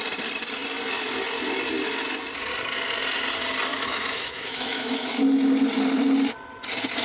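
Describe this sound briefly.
Turning gouge cutting a spinning black walnut bowl on a wood lathe.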